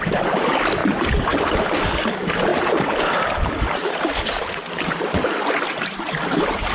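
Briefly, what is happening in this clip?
Double-bladed kayak paddles stroking through calm water, with a run of small irregular splashes and drips from the blades.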